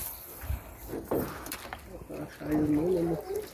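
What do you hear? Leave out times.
Water sloshing quietly around a small boat, with a few light knocks and short muffled voice sounds.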